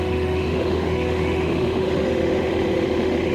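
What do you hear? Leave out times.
Diesel engine of an Ingersoll Rand single-drum road roller running steadily under load as the roller drives up steel ramps onto a low-bed trailer.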